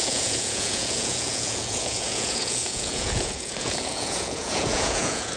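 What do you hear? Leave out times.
White gravel poured from a bag into a hole around buried irrigation valves.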